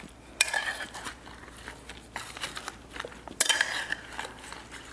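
Metal tongs tossing sliced beets in a glass mixing bowl, with a few sharp clinks of metal on glass, the loudest about half a second in and again near four seconds.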